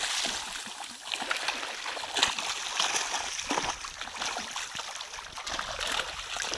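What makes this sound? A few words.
water splashing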